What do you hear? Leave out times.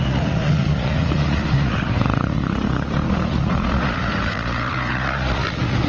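Motocross dirt bike engines revving, the pitch climbing and dropping again and again as the bikes accelerate, shift and ease off around the track.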